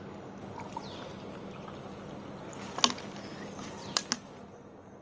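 Water pouring from a plastic bottle into a plastic cup, a soft steady trickle. Sharp plastic clicks and taps: one about three seconds in, and two close together a second later.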